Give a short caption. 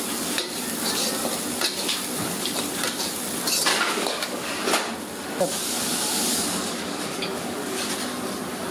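A steel ladle stirring and scraping poha (flattened rice) around a large steel kadai, with light sizzling and repeated clinks of the ladle on the pan, over a steady hum.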